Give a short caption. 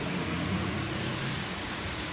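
Steady rain with scattered drops ticking close by. Under it.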